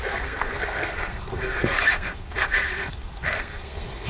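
Baitcasting reel being cranked while a hooked pike fights at the surface: reel and handling noise mixed with water splashing and sloshing, in uneven bursts with a couple of sharp knocks.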